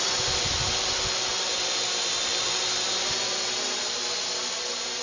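Parrot AR.Drone 2.0 quadcopter's electric motors and propellers buzzing steadily in flight, with a low rumble about half a second in.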